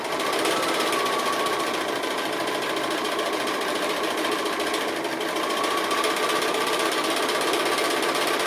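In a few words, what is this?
sewing machine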